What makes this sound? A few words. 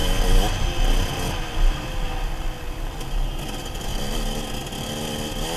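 motorcycle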